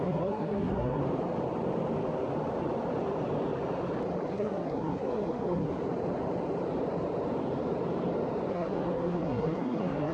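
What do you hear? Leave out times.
Steady rushing of wind and the ship's wake heard from the open deck of a large ship under way, over a low, even hum from the ship's machinery.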